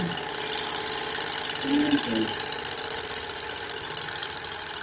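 Bowman M122 twin-cylinder model steam engine running steadily on compressed air, with a fast, even ticking clatter from its cylinders and running gear.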